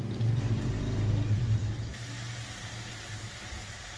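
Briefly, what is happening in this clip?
Chicken, onion and tomato cooking in a gas-fired pan.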